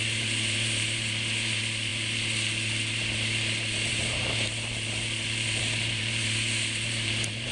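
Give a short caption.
Motorboat engine running steadily at speed over the hiss of the churning wake and spray.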